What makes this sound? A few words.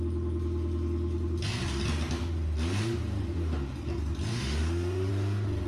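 car engine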